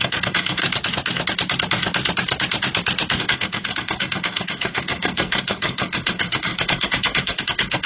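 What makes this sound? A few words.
selector switch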